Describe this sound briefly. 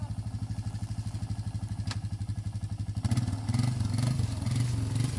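Polaris Magnum quad's single-cylinder four-stroke engine idling with a rapid, even beat.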